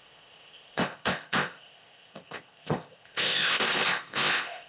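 Cordless drill/driver run in short trigger bursts, backing out fasteners on an air-engine cylinder: three quick blips about a second in, then two longer runs of about half a second each near the end.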